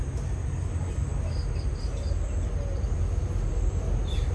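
Background noise: a steady low rumble with a few faint, short, high insect chirps, a small run of them about one and a half seconds in and one more near the end.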